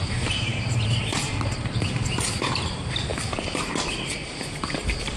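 Tennis balls being struck by rackets and bouncing: sharp pops about a second and a half apart, with fainter knocks between them.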